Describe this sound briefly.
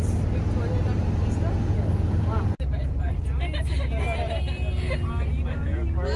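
Steady, loud low rumble of a moving vehicle.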